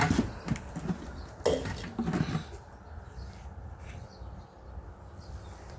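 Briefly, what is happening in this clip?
Handling noise from a potted kalanchoe and its soil during repotting.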